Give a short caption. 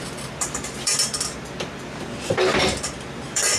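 Metal pots, pans and a stainless steel bowl clanking and scraping in irregular knocks with short ringing as pineapple pieces are shifted into a bigger pan.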